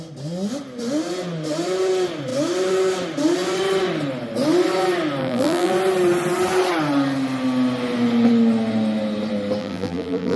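Yamaha Banshee's ported big-bore stroker twin-cylinder two-stroke engine, through a DMC center-merge race exhaust, revving up and down in quick repeated bursts about once a second. It then settles into a long, slowly falling note as the quad runs off, with a few quick blips near the end.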